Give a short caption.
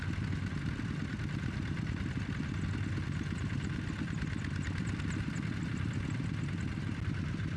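Single-cylinder diesel engine of a two-wheel power tiller running steadily with a fast, even knocking beat while it hauls a loaded trailer through soft paddy ground.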